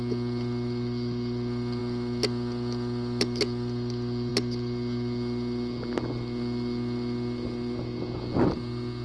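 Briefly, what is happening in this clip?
Sample recordings of hard drives with a physically damaged disk assembly. The first drive gives a steady buzz broken by a few sharp clicks.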